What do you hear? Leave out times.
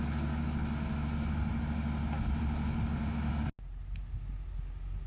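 Caterpillar crawler excavator's diesel engine running steadily under hydraulic load while loading a dump truck.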